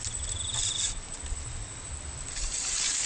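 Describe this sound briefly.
Insects trilling steadily in two high-pitched continuous tones.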